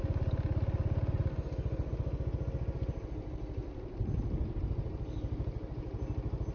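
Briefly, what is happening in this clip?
Riding on a motorbike: the engine running steadily under a heavy low rumble of wind on the microphone.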